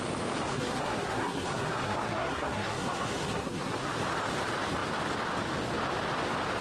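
Wind buffeting the camcorder's microphone over the steady wash of ocean surf on an open beach. The noise comes in abruptly just after the start and then holds steady.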